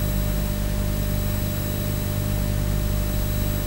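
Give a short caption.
Steady hiss with a low hum and a few faint, constant high tones: the background noise of an old recording transfer, with no other sound on top.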